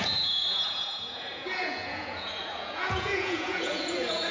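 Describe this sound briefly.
Indoor basketball game: a basketball bouncing on a hardwood court and sneakers squeaking, with indistinct shouts from players and spectators, all echoing in a large gym.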